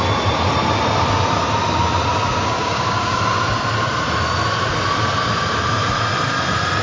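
Rolls-Royce Avon turbojet being spun up by its converted electric starter motor: a whine that climbs slowly and steadily in pitch over a loud rush and a low hum as the engine gains revs.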